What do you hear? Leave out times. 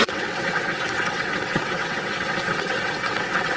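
Running water: a shallow stony stream flowing and spring water splashing from a pipe spout onto rocks, heard as a steady rushing trickle that jumps abruptly in loudness several times as the shots change.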